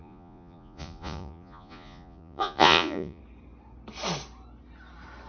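A woman sneezing twice, the first sneeze about three seconds in the louder, with a sharp intake just before it.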